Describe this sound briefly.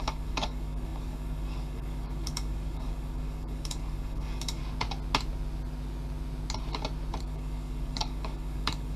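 Irregular, scattered clicks of a computer mouse and keyboard over a steady low hum.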